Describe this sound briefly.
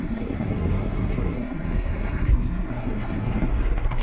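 Lynton and Lynmouth Cliff Railway's water-balanced funicular car running down its track: a steady rumble of the wheels on the rails, with light clicks throughout.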